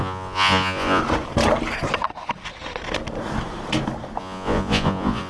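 Footsteps on wet ground and irregular scrapes, shuffles and clicks of a person moving through a narrow cave tunnel, with a few sharper knocks about one and a half and three and a half seconds in.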